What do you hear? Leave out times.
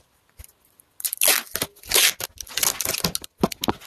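Loose plastic LEGO Technic parts rattling and clicking as hands rummage through a parts tray and fit pieces together.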